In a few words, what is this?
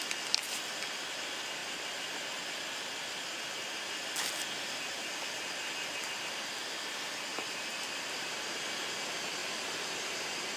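rain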